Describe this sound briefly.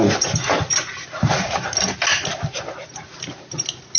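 Two dogs, one of them a husky puppy, play-fighting: scuffling and short, irregular dog noises.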